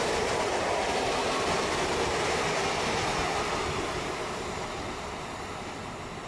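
Electric passenger train running away along the track, a steady rumble of wheels and motors that fades as it goes, from about three seconds in.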